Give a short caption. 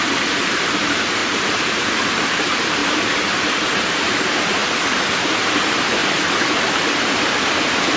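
Steady rush of flowing water, a dense even hiss with little low rumble.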